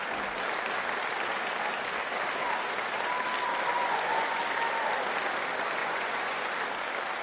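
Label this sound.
applause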